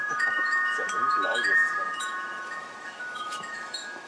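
Wind chime ringing: several tones of different pitch struck one after another, overlapping and ringing on.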